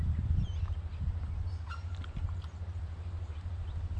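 Low wind rumble buffeting the microphone, with a few faint bird calls above it.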